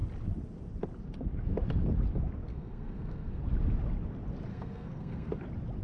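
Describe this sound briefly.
Wind buffeting the microphone and choppy sea water lapping at a kayak's hull, with a few brief knocks.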